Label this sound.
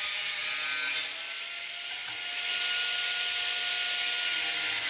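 angle grinder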